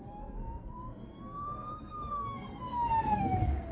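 Ambulance siren wailing, one slow rise in pitch over about two seconds and then a slow fall, over low road noise.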